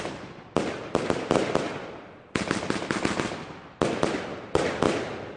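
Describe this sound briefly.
Lesli Greater Lion Display Box, a 144-shot 30 mm compound firework battery, firing.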